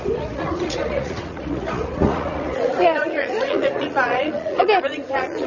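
Indistinct chatter of a few people talking, with no clear words. A low background rumble under the voices drops away suddenly about three seconds in, leaving the voices on their own.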